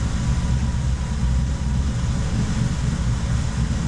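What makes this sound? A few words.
truck engine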